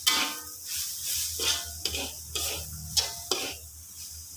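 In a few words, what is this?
spatula in wok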